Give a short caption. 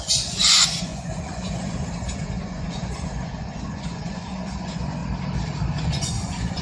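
Diesel-electric freight locomotives passing close by, the GE ES44AC Norfolk & Western heritage unit 8103 leading.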